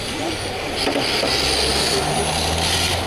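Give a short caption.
Electric 1/10-scale RC touring cars racing on a track.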